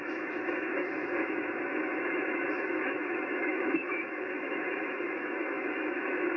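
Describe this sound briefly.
Steady static hiss from a ham radio transceiver's speaker while it is tuned across the 80-metre band, with no station coming through clearly.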